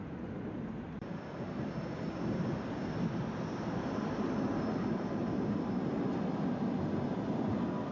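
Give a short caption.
Electric city trams running on street track among road traffic: steady rolling rumble of the trams and passing cars.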